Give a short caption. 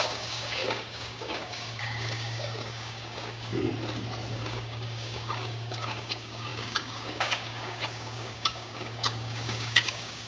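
Gorilla chewing lettuce.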